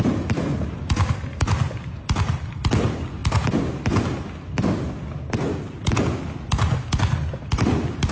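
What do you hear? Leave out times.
Fireworks going off.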